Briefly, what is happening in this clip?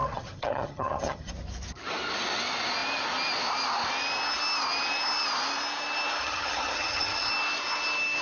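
Small brush scrubbing wet plastic CRT computer parts in soapy water.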